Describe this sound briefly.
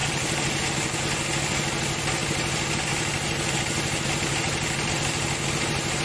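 Band sawmill running steadily, its band-saw blade ripping lengthwise through a log.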